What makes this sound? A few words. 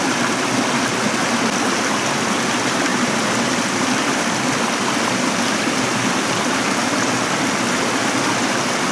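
stream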